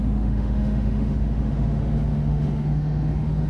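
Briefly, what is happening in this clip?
MAN Lion's City G articulated bus with its six-cylinder diesel engine running steadily at a standstill, with a few brief shifts in the engine's tone.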